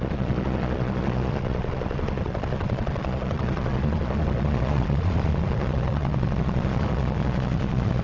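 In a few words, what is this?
helicopter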